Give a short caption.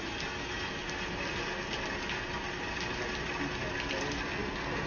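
Air and water spitting from a Filtrine PCP-3000 chiller's open air vents as its water loop is filled: a steady hiss with scattered small pops and ticks, the sign of air still being purged from the system.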